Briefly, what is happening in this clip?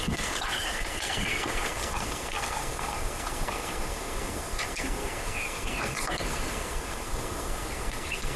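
Scattered light clicks and knocks of blue plastic compression fittings being handled and screwed onto black plastic water pipe, with faint bird chirps now and then.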